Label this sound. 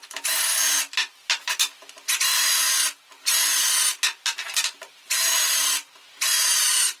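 cordless drill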